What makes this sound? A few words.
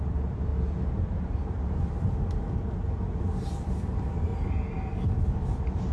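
rumble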